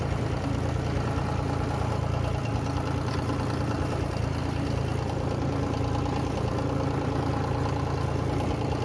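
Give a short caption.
Ford 1910 compact tractor's three-cylinder diesel engine running steadily as the tractor drives, heard from the driver's seat: a loud, even, low-pitched engine sound that holds constant throughout.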